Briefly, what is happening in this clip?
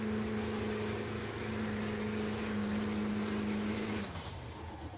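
A pulling truck's engine held at full throttle under load, steady in pitch over a roar of exhaust.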